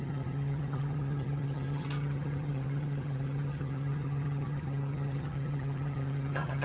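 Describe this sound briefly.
Steady low motor hum running without change.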